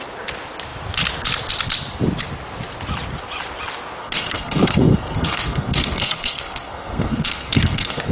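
Airsoft guns firing single shots: sharp clicking cracks in quick runs of several, about a second in, again around six seconds and near the end, with a few dull thumps in between.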